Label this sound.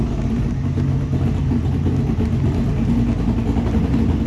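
truck engine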